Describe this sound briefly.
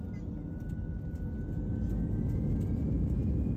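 Cabin noise of an Airbus A320 in flight: a steady low roar of the jet engines and rushing air.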